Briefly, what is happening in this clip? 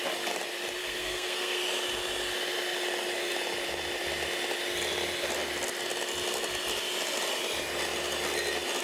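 Electric mixer starting up and running steadily as it beats eggs into creamed butter and sugar.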